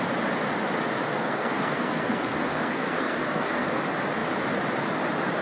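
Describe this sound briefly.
Creek water rushing over rocks and small cascades, a steady rush that never lets up.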